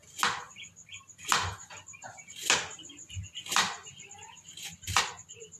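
Kitchen knife slicing through carrots onto a plastic cutting board: sharp chops about once a second, five or six strokes.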